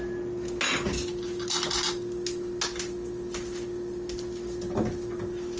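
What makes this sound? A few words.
dishes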